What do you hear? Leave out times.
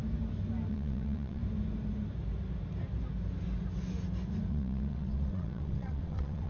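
Cabin noise of an Embraer E190 rolling on the runway: a steady, loud, deep rumble from its GE CF34-10E turbofans and the wheels.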